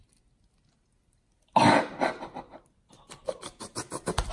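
Squelching and rapid wet clicking as a decades-old jellied block of canned luncheon meat slides out of its tipped tin can, ending in a low thud as it drops into a plastic bowl. A short, loud rasping sound comes about two seconds in.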